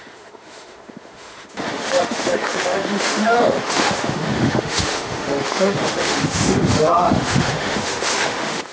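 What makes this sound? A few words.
footsteps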